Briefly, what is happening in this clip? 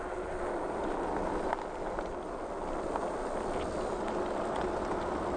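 Steady rushing road and wind noise of a Super73 S2 electric bike being ridden along, with a faint steady tone underneath.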